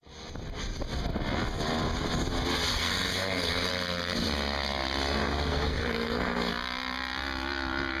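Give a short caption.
Several off-road racing buggy engines running hard, their pitch rising and falling as the buggies accelerate and lift through a corner.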